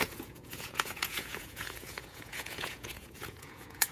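Clear plastic cash-envelope sleeves in a ring binder rustling and crinkling as they are handled and turned, with scattered small clicks and one sharper click about four seconds in.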